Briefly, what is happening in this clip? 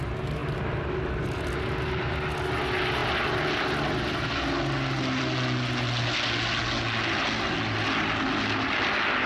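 Avro Lancaster's four Rolls-Royce Merlin engines and propellers running in a low flypast.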